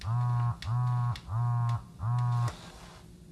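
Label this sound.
buzzer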